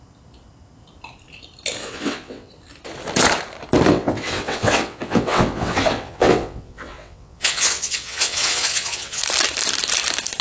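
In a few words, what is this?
plastic wrapper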